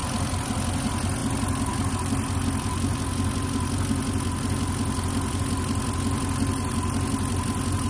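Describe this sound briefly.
MasterCraft MCX 350 V8 inboard engine running steadily at idle, warmed past 160°F with the thermostat open, while it draws flushing water from a bucket through its cooling intake.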